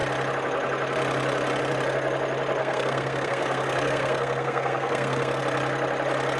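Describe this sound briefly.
Milling machine running, its cutter face-milling the edge of a sawn-off, weld-repaired machine-vise body, a steady loud machining sound with a constant low hum.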